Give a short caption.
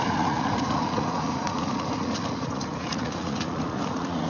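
Pedicab rolling over cobblestones: a steady dense rattle from its tyres and frame, with sharp clicks and knocks here and there.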